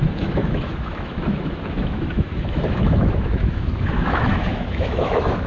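Wind buffeting the microphone with a steady low rumble, over water lapping around a kayak. In the second half come the splashes of paddle strokes in the water.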